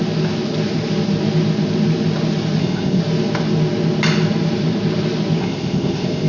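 A spoon stirring vegetables in a cooking pot, knocking lightly against the pot a few times, over a steady low hum.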